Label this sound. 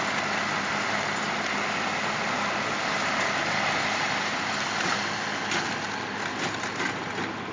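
tractor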